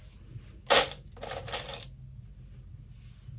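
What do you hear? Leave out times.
Makeup brushes and tools being handled.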